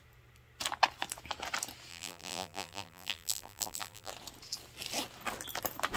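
A handbag being handled: irregular rustles and light clicks from its gold chain strap, zippered pockets and body, starting about half a second in.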